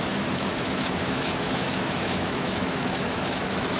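Scissors cutting through foil-faced insulation sheet: a steady run of short, crinkly snips, about two to three a second, over a low steady hum.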